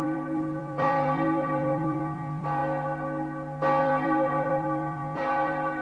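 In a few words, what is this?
church bell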